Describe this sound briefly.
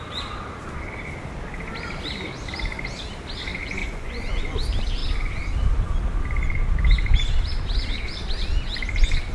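Frogs croaking over and over in short pulsed calls.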